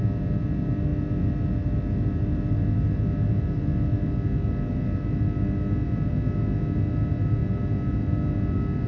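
Jet airliner cabin noise during the climb after takeoff: a loud, steady rumble of engines and airflow with several steady whining tones over it.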